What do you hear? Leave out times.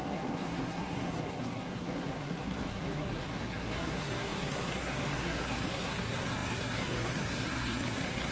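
Qualcast petrol cylinder mower fitted with a scarifier/lawn-rake cassette, its small petrol engine running steadily as it works across the lawn raking up leaves.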